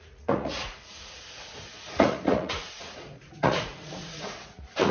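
Broom and long-handled dustpan bumping and scraping on the floor while sweeping: about five sharp knocks at uneven intervals.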